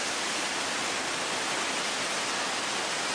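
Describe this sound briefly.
Flood effect of a theme-park earthquake set.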